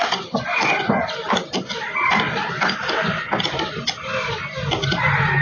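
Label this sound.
wrench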